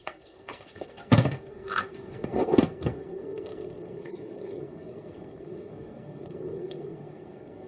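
Hot water from boiled rice poured out of an aluminium saucepan through a small sieve into a stainless steel sink, a steady thin stream splashing: the rice being drained. A few knocks come first.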